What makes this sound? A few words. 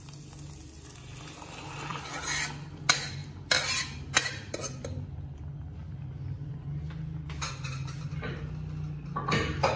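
cooking pan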